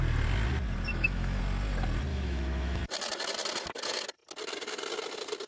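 Mini excavator's engine running steadily while it carries a log. About two and a half seconds in it cuts off abruptly, and a thinner hissing, scraping noise follows.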